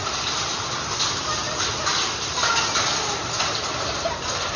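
Heavy rain mixed with hail pelting a concrete courtyard floor and roof, a steady dense patter of countless small hits.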